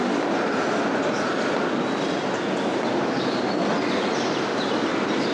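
Steady outdoor city background noise, an even wash of distant traffic-like sound, with a few short high bird chirps scattered through it.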